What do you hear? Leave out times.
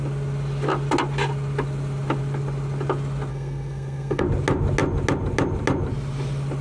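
Hammer blows on the steel locking ring of a fuel pump, tapping it clockwise to lock the pump into the tank.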